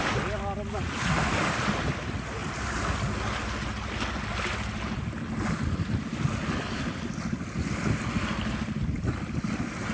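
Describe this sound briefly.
Bow wave of a sailing yacht rushing and splashing along the hull, with wind buffeting the microphone.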